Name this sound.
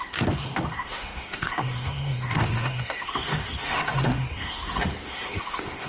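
wood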